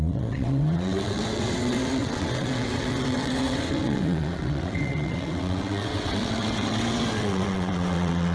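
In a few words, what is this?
4WD engine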